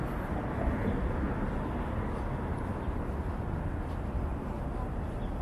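Steady city street ambience: a low, even hum of traffic with no distinct events standing out.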